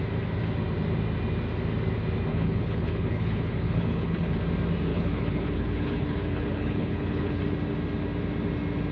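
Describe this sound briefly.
Scania L113CRL city bus's rear-mounted six-cylinder turbo-diesel running at a steady pitch, heard from inside the passenger cabin as the bus drives along, with a faint high whine from its loud turbocharger over the road and engine noise.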